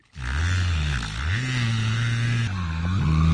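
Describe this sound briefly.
Killer whale at the surface making a low, engine-like drone, imitating the sound of a boat's motor; the pitch dips and rises here and there.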